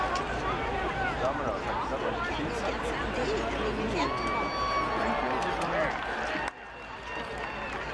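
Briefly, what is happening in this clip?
Crowd of spectators in stadium stands, many voices talking over one another in a steady babble.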